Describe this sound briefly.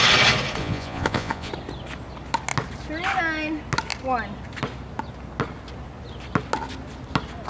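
Pickleball paddles striking a plastic pickleball in rallies.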